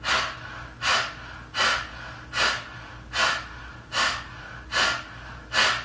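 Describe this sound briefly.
A woman doing a kundalini yoga breathing exercise, breathing forcefully through a wide-open mouth in a steady rhythm.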